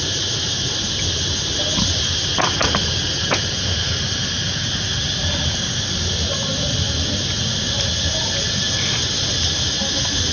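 Steady drone of insects. Three sharp clicks come close together between about two and three seconds in.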